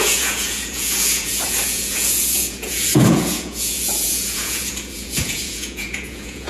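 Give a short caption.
Sanding on a patched drywall corner.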